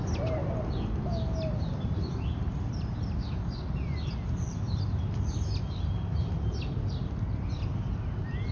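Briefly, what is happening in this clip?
Many small birds chirping and twittering over a steady low rumble.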